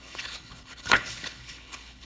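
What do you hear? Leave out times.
Paper pages of a picture book rustling faintly as the book is handled and its pages turned.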